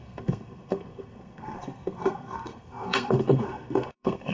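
Metal engine parts clicking and knocking as a balancer shaft is pushed and worked into an aluminium motorcycle crankcase, with the shaft not wanting to seat. The sharpest knocks come in a cluster about two and a half to three and a half seconds in.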